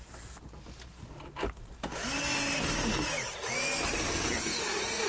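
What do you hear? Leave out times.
Power drill driving a screw through the shade's mounting clip into the wooden valance. It runs in two short spells.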